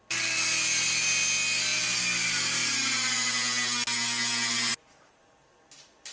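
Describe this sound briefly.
Dremel rotary tool with a cutoff wheel cutting through a metal coil spring.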